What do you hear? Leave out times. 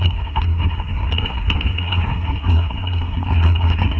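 Mountain bike descending a rough dirt trail at speed: a steady rumble of wind on the bike-mounted camera's microphone, with the bike's rattle and sharp knocks and clicks as it jolts over the ground.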